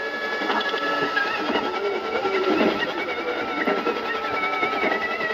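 Degen CY-1 portable radio playing shortwave reception on 11.530 MHz through its small speaker: static hiss with a steady interference whistle and a higher wavering whistle, no intelligible speech.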